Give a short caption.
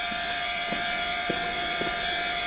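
Electric hair clippers buzzing steadily as they shear a man's head close. A few faint clicks are scattered through the buzz.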